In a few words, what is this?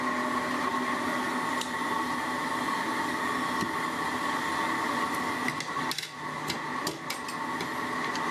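machine hum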